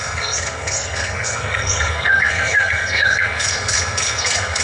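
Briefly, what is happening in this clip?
Many birds chirping and chattering, with quick repeated calls and rattling trills, over a steady low hum.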